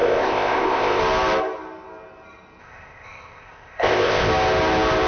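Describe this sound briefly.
Horn of an approaching Amtrak San Joaquin train, sounded from its leading cab car: three long, loud blasts of a chord of steady tones.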